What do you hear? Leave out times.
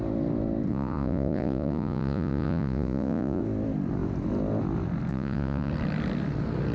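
Dirt bike engine revving hard throughout, its pitch rising and falling constantly with throttle and gear changes, heard from a camera mounted on the bike.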